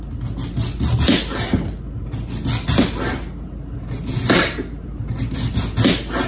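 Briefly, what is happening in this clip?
Kitchen knife slicing through a large raw sweet potato and knocking down onto a plastic cutting board.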